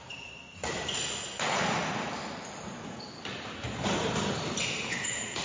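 Badminton rally: rackets striking the shuttlecock in a string of sharp cracks, the loudest about one and a half seconds in, mixed with short high squeaks of shoes on the court floor, echoing in a large hall.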